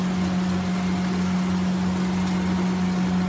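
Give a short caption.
Brouwer BV138 lawn vacuum, driven off the PTO of a Kubota B7800 diesel tractor, running steadily with a loud constant hum. Leaves and grass drawn up through the pickup head and hose crackle and tick throughout.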